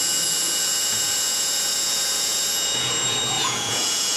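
Swiss-type CNC lathe (Manurhin K'MX Swing 1026) machining a brass part: a steady high-pitched whine from its spindles and live tools over the hiss of cutting. About three and a half seconds in, the whine drops slightly in pitch as the machine changes speed.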